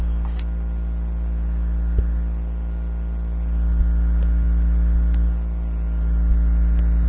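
Steady low electrical hum with a buzzing ladder of overtones, with a few light clicks scattered through it.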